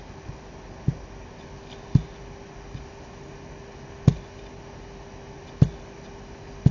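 A series of sharp, short knocks or taps at irregular intervals, roughly one a second, the loudest about four seconds in, over a steady faint hum.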